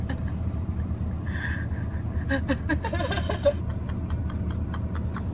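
Steady low hum of machinery running, with scattered light clicks and a few brief vocal sounds about halfway through.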